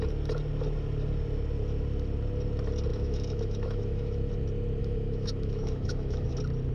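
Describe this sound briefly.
Polaris RZR RS1 side-by-side's parallel-twin engine running under way.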